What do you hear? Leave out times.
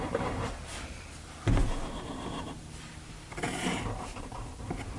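A felt-tip marker and a pencil drawing on paper in short scratchy strokes.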